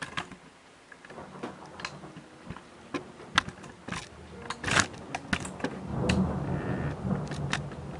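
Irregular sharp clicks and taps from the camera being handled and moved about at the window, the loudest about four and a half seconds in. A low rumble swells up around five and a half seconds in and fades by eight.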